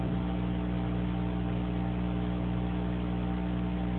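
Steady low electrical hum with a faint hiss underneath: the recording's background noise, with no other sound.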